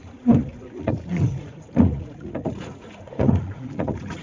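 A rowboat being rowed by hand: the oars knock and creak in their mountings with each stroke, about every second or a little less.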